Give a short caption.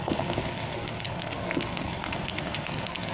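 Brushtail possum chewing banana: a steady run of small, quick, wet clicks and smacks.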